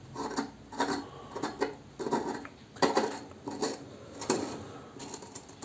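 Metal clicking and scraping in short, irregular bursts as a hand turns and seats the parts on top of a single-lever basin mixer whose handle is off. The loudest bursts come about three seconds in and again about a second and a half later.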